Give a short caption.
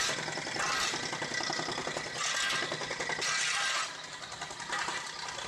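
Yanmar mini excavator's diesel engine running steadily.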